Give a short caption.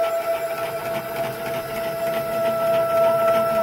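Stepper motors of a Genmitsu PROVerXL 4030 desktop CNC router driving the spindle carriage along the gantry.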